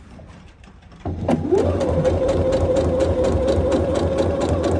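Electric domestic sewing machine starting up about one and a half seconds in, its motor whine rising then holding steady, with a rapid even ticking of the needle as it sews a topstitch at a lengthened stitch.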